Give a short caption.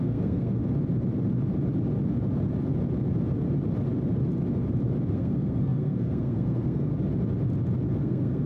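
Steady cabin noise of an Embraer E170 in its initial climb after takeoff: the CF34-8E turbofans at climb thrust and the rush of air past the fuselage, a low, even rumble with a faint steady whine above it.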